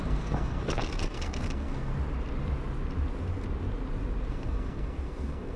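Wind and rolling noise on a microphone carried on a moving bicycle: a steady low rumble, with a short burst of clicks and rattles about half a second in.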